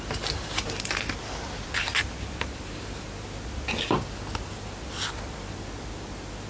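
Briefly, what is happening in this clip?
Paper prints and a clear plastic sleeve being handled and laid down on a table: a few soft, scattered rustles and light clicks.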